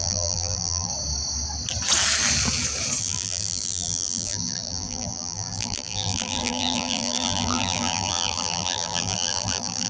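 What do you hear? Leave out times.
Insects chirring in a steady, high-pitched drone, faint.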